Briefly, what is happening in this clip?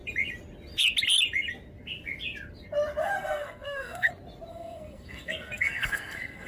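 Red-whiskered bulbul singing.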